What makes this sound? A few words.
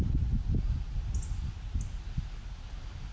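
wind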